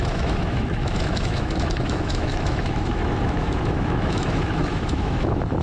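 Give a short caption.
Wind rumbling on the microphone of a bike-mounted camera as a mountain bike rolls down a gravel and stony dirt track, tyres crunching over stones and the bike rattling in many small clicks.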